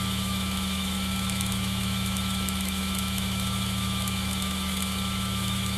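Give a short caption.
3D printer hot end extruding nylon filament.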